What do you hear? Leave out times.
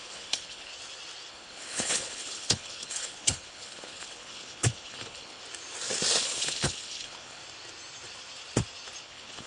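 Machete blade chopping into the soil and roots around a bamboo shoot.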